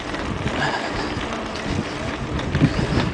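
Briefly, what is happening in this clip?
Wind buffeting the microphone of a camera riding on a moving bicycle, with the bike rattling and knocking over the paving.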